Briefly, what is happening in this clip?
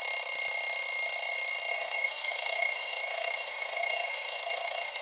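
Alarm clock bell ringing loudly and continuously.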